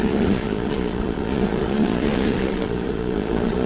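A steady low machine hum, with a faint click about two seconds in.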